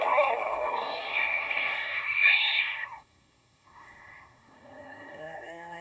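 Recorded cat meows played back through a phone speaker by an animal-sounds app: two long meows, the second starting about three and a half seconds in.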